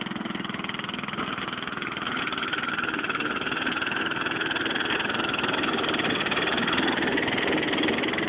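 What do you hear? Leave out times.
Engine of a home-made bush hog mower running steadily through its warm-up.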